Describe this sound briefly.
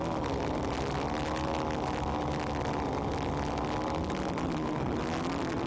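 Motocross bike engines heard onboard: the rider's own bike revs hard and its pitch rises and falls through the gears, mixed with the engines of the surrounding pack of bikes.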